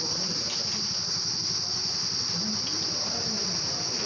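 A steady, high-pitched chorus of insects, unbroken throughout.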